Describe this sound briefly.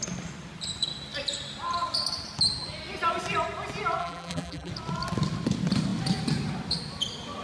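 A basketball being dribbled and bouncing on a wooden gym floor, with sharp sneaker squeaks.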